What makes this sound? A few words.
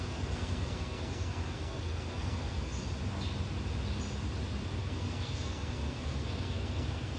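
station bell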